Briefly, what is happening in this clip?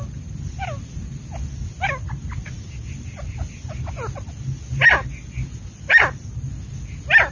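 Female grey francolin calling.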